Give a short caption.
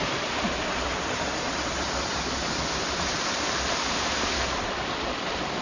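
Small waterfall pouring into a rock pool.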